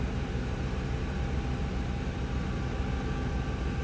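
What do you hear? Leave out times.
Cabin noise of a Bell 430 twin-turbine helicopter in flight.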